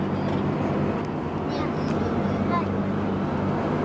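Road vehicle cruising at speed, heard from inside the cabin: a steady rush of road and wind noise over a low engine hum.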